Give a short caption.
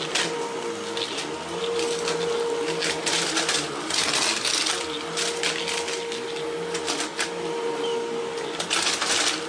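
Upright vacuum cleaner running on a carpet. Its motor holds a steady hum, and repeated loud bursts of hiss and rattle come as it sucks up scattered pellet debris.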